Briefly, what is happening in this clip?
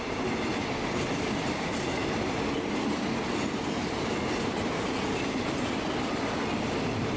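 Freight train of crude-oil tank wagons rolling past at speed.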